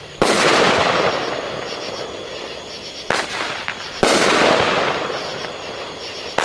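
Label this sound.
firework cake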